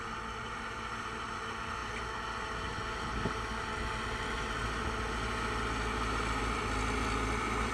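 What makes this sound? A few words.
bulldozer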